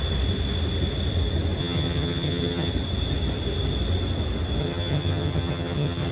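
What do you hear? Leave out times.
Freight train cars rolling past.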